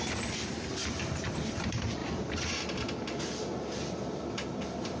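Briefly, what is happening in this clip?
Steady hum of a BKM-32100D trolleybus, heard from inside the cabin.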